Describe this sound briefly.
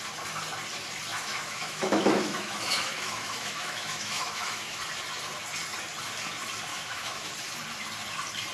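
Kitchen tap running a steady stream into a stainless steel sink as dishes and cutlery are rinsed under it by hand.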